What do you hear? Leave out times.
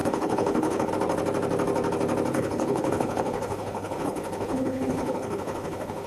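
Small benchtop metal lathe running, its cutting tool turning a spinning metal workpiece held in the chuck.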